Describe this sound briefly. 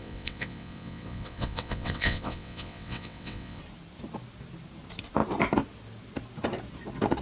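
Small rusty revolver parts being handled on a workbench: scattered metal clicks, taps and light scrapes, with about six louder knocks spread through.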